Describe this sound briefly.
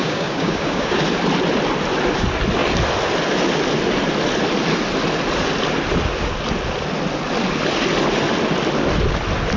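Sea waves washing in steadily, with wind buffeting the microphone in a few low gusts.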